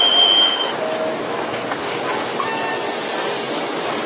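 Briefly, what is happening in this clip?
Hanshin Mukogawa Line electric train moving along a curved platform.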